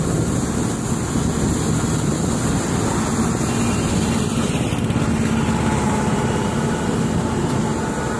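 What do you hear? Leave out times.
A motor engine running steadily, with dense noise and no sharp events.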